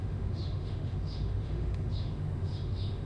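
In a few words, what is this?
bird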